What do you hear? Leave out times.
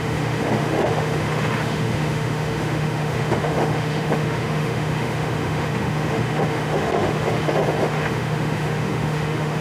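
Sharp Half-Pint microwave oven running: a steady low hum.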